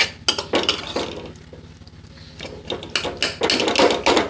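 A spatula stirring and scraping diced potato filling around a wok in quick strokes. There is a short lull about halfway through, then the strokes come again, faster and louder.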